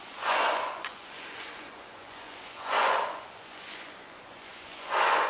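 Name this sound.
breathing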